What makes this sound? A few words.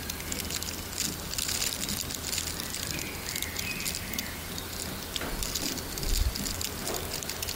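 room tone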